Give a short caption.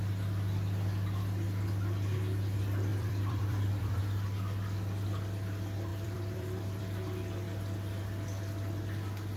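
Steady low hum with water running underneath: a reef aquarium's pumps and circulating water.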